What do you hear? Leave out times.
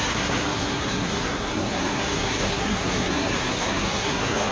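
Ocean surf washing steadily onto the beach, with some wind on the microphone.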